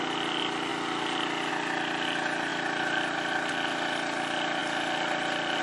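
An engine running steadily at idle: one constant, unchanging drone.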